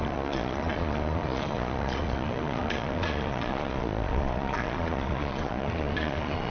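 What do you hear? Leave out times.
Outdoor ambience: a steady low background rumble with faint, indistinct voices and light scattered ticks.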